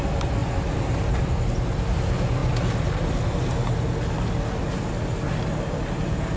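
Car engine and road noise heard from inside the cabin as the car pulls in to park: a steady low rumble, with a few faint clicks.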